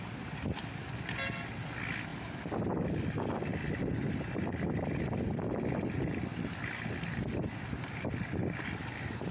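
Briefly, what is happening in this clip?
Wind buffeting the microphone over a steady low rumble, in uneven gusts.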